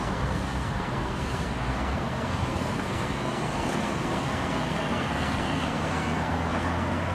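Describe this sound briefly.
Street traffic on a town road.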